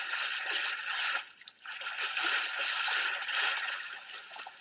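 Heavy splashing and sloshing of pond water as a man thrashes about in it, with a short break about one and a half seconds in.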